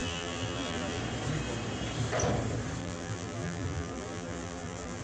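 Steady low background hum, with one short noisy scrape about halfway through.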